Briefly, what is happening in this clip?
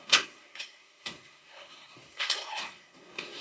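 Irregular handling noises: a clear plastic tub and jar knocking and rustling, with metal tweezers tapping and scraping against the plastic, in short clusters of clicks and taps with brief pauses between.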